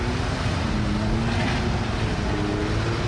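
Big off-road truck engines running and revving over a steady low rumble, their pitch rising and falling.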